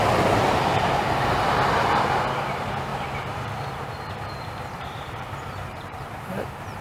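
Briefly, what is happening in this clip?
A vehicle passing by.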